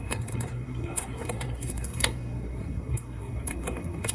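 Scattered light metal clicks and taps of a universal spring-pin socket being fitted over a wheel's lug nut, with one sharper click a little past halfway.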